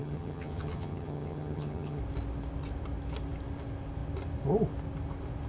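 A man chewing a small raw Mexican chili pepper, with faint crunching clicks as he bites it down, over a steady low hum. A short "oh" is voiced a little before the end.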